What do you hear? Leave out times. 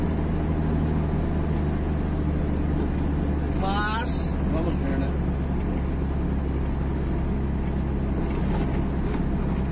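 A motor vehicle's engine and tyre noise heard from inside the vehicle as it drives steadily along an asphalt road: an even, low drone.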